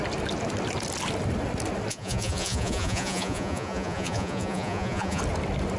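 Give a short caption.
A swollen creek rushing steadily, with scattered sharp clicks and splashes over it and wind buffeting the microphone.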